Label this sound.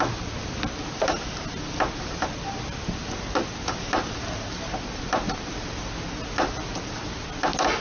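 screwdriver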